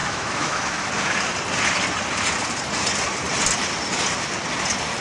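Freight cars rolling past on steel rails: a steady rush of wheel noise with light, regular clicks about every half second or so.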